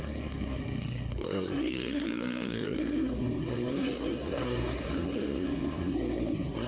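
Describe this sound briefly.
Honda CRF450R's single-cylinder four-stroke engine being ridden hard on dirt. Its pitch rises and falls again and again as the rider opens and closes the throttle and shifts through corners and jumps.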